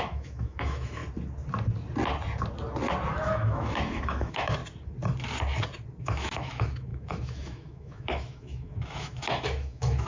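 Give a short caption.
Kitchen knife cutting raw lamb fat into cubes on a wooden chopping board: irregular sharp knocks as the blade meets the board, with softer slicing between.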